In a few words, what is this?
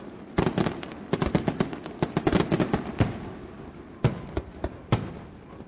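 fireworks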